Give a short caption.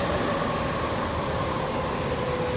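Tokyu 5080 series commuter train heard from inside the car, slowing down: the traction motor whine falls steadily in pitch over the rumble of the wheels and car body as it brakes for the next station.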